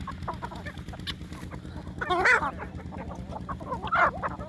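A flock of Aseel chickens clucking while feeding, with short calls throughout and two louder squawks, one about two and a half seconds in and one near the end. A low steady hum runs underneath.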